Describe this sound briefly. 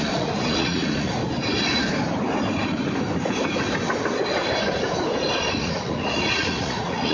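Tank cars of a freight train rolling past, steel wheels clacking over rail joints with some wheel squeal.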